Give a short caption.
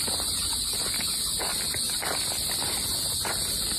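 Steady high-pitched drone of insects in summer woodland, with irregular footsteps on a dirt and leaf-litter forest trail.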